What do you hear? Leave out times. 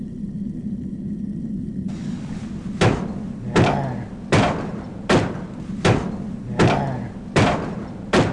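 A low steady hum.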